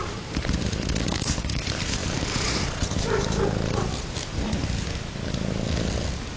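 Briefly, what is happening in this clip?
Domestic cat purring, the rumble rising and falling with each breath, with a few sharp clicks and taps.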